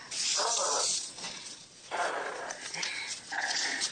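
A child's voice making monster roar noises in three short bursts: about half a second in, about two seconds in, and near the end.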